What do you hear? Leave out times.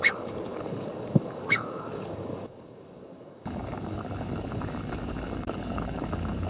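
Pot of red stew boiling hard on a portable gas burner: a steady bubbling, rushing noise.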